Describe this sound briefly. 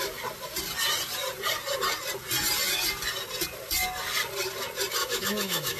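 A utensil stirring and scraping around a pan of meat gravy thickened with flour, in many short rasping strokes against the pan.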